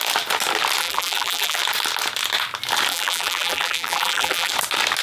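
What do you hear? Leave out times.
Hands squeezing and crinkling a plastic-wrapped packet of crepe paper.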